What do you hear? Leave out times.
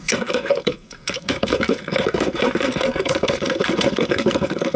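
An egg is cracked into a plastic measuring jug.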